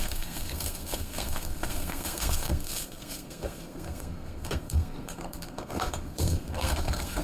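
Small clicks and taps of fingers handling a shrink-wrapped trading card box. Near the end a box cutter scrapes and slices through the plastic wrap, with a denser run of clicks.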